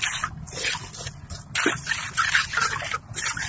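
Steel hand trowel scraping and smoothing wet concrete in quick, irregular repeated strokes.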